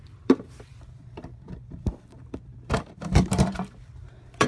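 Handling noise at a plastic hamster cage: scattered clicks, knocks and rattles, thickest in a cluster about three seconds in and again near the end.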